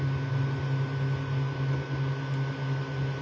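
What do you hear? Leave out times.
Creality Ender 3 V2 3D printer running mid-print: a steady hum and whir from its fans and stepper motors, with a constant high tone over it.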